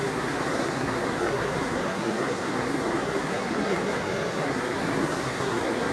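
Steady rushing background noise, even throughout with no distinct events.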